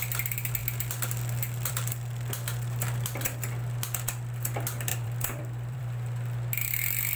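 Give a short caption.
Mountain bike drivetrain running: a 10-speed chain over an 11-46T cassette with an LTWOO A7 rear derailleur.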